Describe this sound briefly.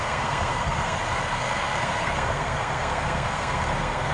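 Steady drone of heavy engines running at an accident scene, such as an idling fire engine, with a low hum and a steady higher whine that hold level throughout.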